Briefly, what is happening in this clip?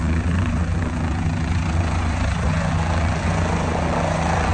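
Medical helicopter running on the ground just after landing, its rotor and turbine making a steady low drone over a rushing noise.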